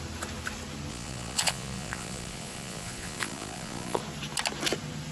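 Hands handling an iPad box's paperboard insert and power adapter: a few sharp clicks and taps, the loudest about one and a half seconds in and a quick pair about four and a half seconds in, over a steady low hum.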